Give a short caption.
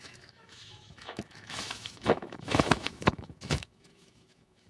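Plastic wrapping crinkling and crackling as it is handled.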